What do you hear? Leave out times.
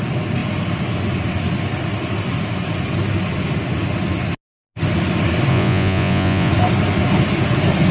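Spice paste simmering in a wok on the stove: a steady sizzling hiss with a few small pops from the bubbling paste.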